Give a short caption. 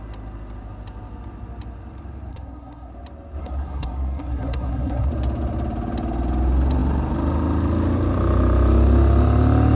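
Kymco Quannon 125 motorcycle engine heard from the rider's helmet, running at a steady speed.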